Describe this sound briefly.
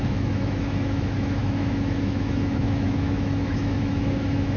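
Steady hum of a pump motor with one constant low tone, over an even hiss of bubbling, aerated water.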